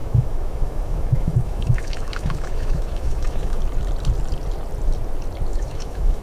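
Footsteps through wet, twiggy forest undergrowth: a few soft thuds, then a run of small crackles and wet squelches.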